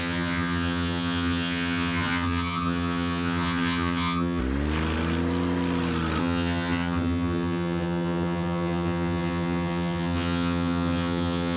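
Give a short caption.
Ventrac 4520Z tractor's engine running hard to drive a KC220 stump grinder, over a steady hiss.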